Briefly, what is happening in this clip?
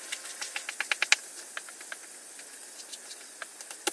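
Kitchen knife clicking and tapping on a plastic cutting board while raw chicken breast is sliced.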